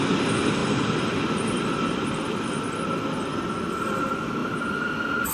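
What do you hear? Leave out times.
Historic metre-gauge Rhaetian Railway passenger coaches rolling slowly past, their wheels rumbling on the rails.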